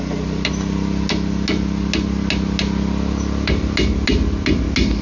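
Hammer tapping the new main oil seal into the excavator swing reduction gearbox housing: a run of sharp taps, roughly two to three a second, starting about half a second in, over a steady low hum.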